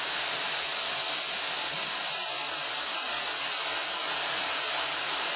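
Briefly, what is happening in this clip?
Steady, even hiss from a friction stir welding setup while its rotating tool traverses a seam in aluminium, with a cooling nozzle aimed at the tool.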